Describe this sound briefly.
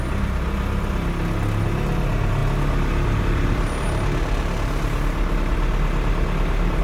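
Truck engine running steadily while the truck drives along, heard from inside the cab.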